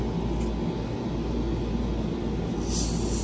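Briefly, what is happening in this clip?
Can of TITE FOAM insulating foam sealant spraying through its straw as expanding foam is packed into the hole around a post. It comes in three bursts.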